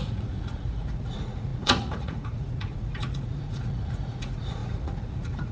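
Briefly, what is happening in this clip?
Scattered light clicks and taps of a riding-mower deck bracket and its pins being handled and worked into place.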